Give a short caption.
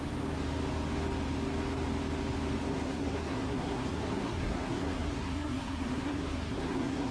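Steady hum and hiss of restaurant kitchen machinery, with a few constant low tones under an even noise.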